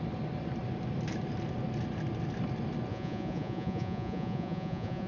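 Steady cabin noise inside a Boeing 777-200 on its approach descent: the low, even rush of engines and airflow, with a faint steady tone above it and a light click about a second in.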